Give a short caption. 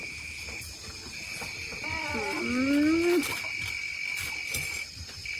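Insects trilling steadily at one high pitch.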